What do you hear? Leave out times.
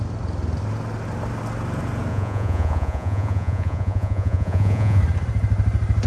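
Kymco UXV 500i side-by-side's engine running as it drives off and comes back.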